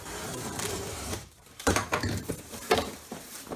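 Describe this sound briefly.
A cardboard shipping box being opened by hand: a blade slitting the packing tape with faint scratches.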